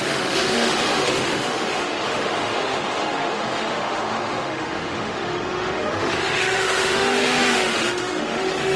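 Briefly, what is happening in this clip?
A pack of race cars running at speed around an oval. The engines rise and fall in pitch and loudness as cars sweep past, with several louder passes.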